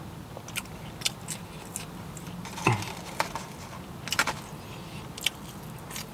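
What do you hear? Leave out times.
A person eating French fries, chewing, with several short clicks and taps scattered through.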